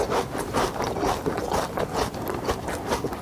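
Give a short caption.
A person biting and chewing ice cubes, close to the microphone. A few single cracks come first.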